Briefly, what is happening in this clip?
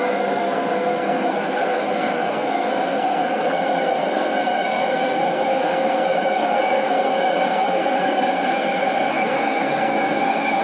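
Metro train accelerating out of a station.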